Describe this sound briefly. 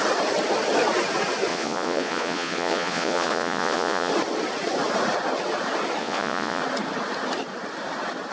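Steady rush of ocean waves and surf, with wind. Underneath, the faint drone of a motorboat's outboard engines as it runs through the chop throwing spray.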